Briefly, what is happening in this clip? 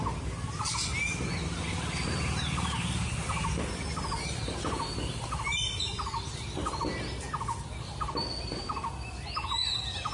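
Several birds calling.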